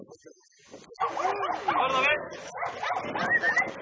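Dogs barking and yelping in quick, overlapping bursts, starting a little over half a second in, with people's voices mixed in.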